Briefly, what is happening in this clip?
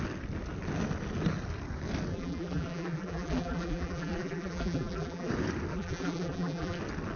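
Wind buffeting the microphone over the steady rumble of inline skate wheels rolling on pavement.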